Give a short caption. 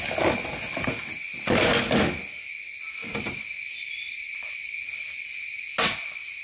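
Machete blows chopping green bamboo.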